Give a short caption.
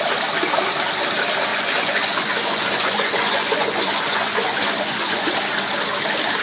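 Water trickling and splashing steadily into a garden koi pond from a small waterfall.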